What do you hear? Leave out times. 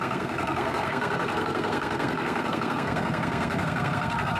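Single-cylinder diesel engine of a two-wheel walking tractor running with a rapid, steady chugging while it pulls a trailer loaded with sacks of rice.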